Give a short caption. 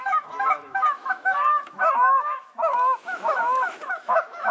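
Canada geese honking and clucking.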